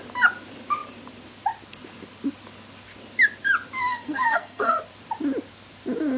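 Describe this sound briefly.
Three-week-old puppies whimpering.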